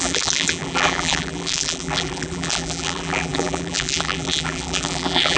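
Cardboard baseball trading cards being slid and flipped against each other by hand, a run of light, irregular clicks and scrapes.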